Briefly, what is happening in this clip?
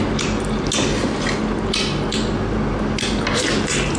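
Close-up eating sounds of a giant prawn in sauce: repeated sharp cracks and crunches as the shell is bitten and pulled apart, with wet, sticky chewing in between.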